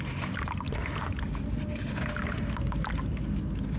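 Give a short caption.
Hands crumbling wet sand-cement chunks into a tub of water: water sloshing, with irregular sharp crunches, splashes and drips as crumbs and powder fall in.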